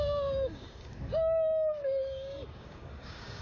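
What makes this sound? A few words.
screaming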